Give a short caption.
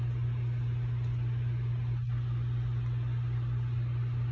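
A steady low hum, even in pitch and level.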